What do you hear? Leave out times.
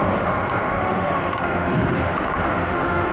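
Fiat 640 tractor's diesel engine running steadily while it drives a rotavator churning through the soil, with scattered sharp ticks.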